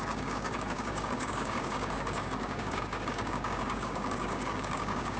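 Tractor-driven chain trencher digging a narrow trench in soil: the tractor's engine runs steadily under load, with dense fast clicking from the digging chain.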